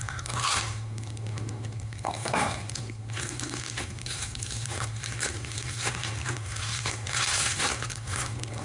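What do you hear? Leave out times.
Small foam beads tipped from a plastic tub onto slime and pressed in by hand, making a dense run of small crinkly crackles and clicks.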